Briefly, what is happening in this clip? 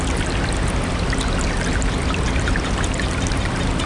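Shallow rocky stream rushing over stones in a steady flow, with many small splashes throughout.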